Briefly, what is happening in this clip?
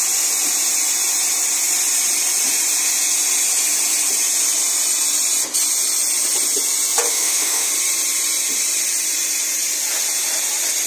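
Steady high-pitched hiss of an automatic tissue case-packing line's machinery running.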